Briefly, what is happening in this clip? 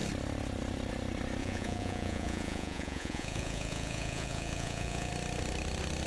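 79cc four-stroke single-cylinder engine of a Phatmoto Rover motorized bicycle running under way, its pitch rising and falling as the throttle is worked.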